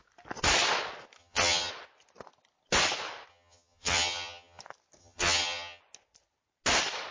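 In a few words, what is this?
pistol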